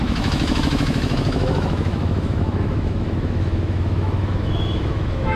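Bajaj Pulsar 220's single-cylinder engine running steadily as the motorcycle rides slowly through city traffic, with a low hum. A vehicle horn honks briefly near the end.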